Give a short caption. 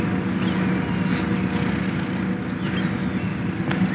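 Massey Ferguson 385 tractor's diesel engine running steadily, a constant hum with a faint whine above it.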